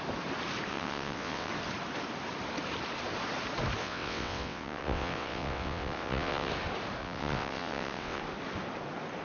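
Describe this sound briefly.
Canoe running a whitewater rapid: a steady rush of churning river water with wind buffeting the microphone.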